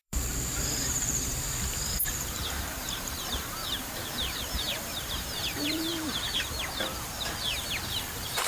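Outdoor ambience that starts abruptly with many birds calling in quick, short descending chirps, over a steady high-pitched insect whine and a low wind rumble. A brief rustle near the end.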